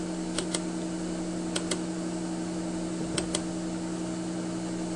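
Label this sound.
computer mouse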